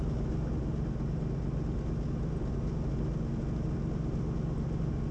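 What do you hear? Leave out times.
Helicopter running steadily, heard from on board: a constant loud drone of engine and rotors with a strong low hum that does not change.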